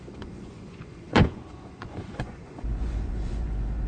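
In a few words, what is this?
car door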